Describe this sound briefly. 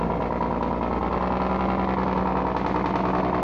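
1974 Marmon dump truck's diesel engine working hard under a load of rocks as it crawls uphill, running steadily with its pitch shifting up and down in small steps.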